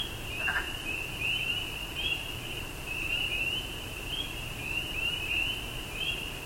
Sring Peepers, Tree Frogs and Loons recorded at 3:30 am on balcony of the inn at Warbler's Roost. Sounds recorded approximately 500 feet from Commanda Creak and 1000 feet from Deer Lake. Sound recording made during the Reveil broadcast of dawn chorus soundscapes for 2020. Recorded with pair of DPA 4060 microphones in a boundary configuration.
Commanda, ON, Canada, 2 May 2020, 03:30